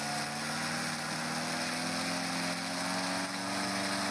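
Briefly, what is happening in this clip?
Paramotor engine driving its propeller at high power.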